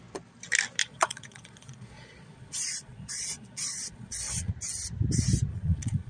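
Aerosol can of camouflage spray paint hissing in short bursts, about two a second, starting about two and a half seconds in, as paint is sprayed onto the rifle in stripes.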